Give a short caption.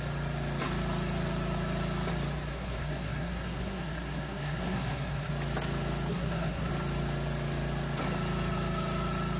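Wood splitter's engine running steadily.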